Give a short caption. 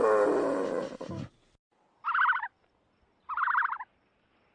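Animal calls.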